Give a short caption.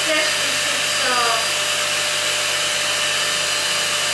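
Ultenic P30 Combo pet-grooming vacuum running steadily, a constant motor drone with a steady whine, as its suction brush head works through a dog's coat.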